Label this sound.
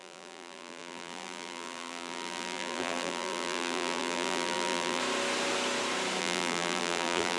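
motorboat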